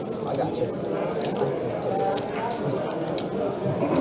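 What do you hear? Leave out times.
Card-room ambience: low murmured chatter around the table, with scattered sharp clicks and clinks of clay poker chips being handled and stacked.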